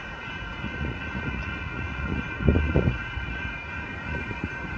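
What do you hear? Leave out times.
Railroad crossing warning bells ringing steadily over the rumble of a passing passenger train.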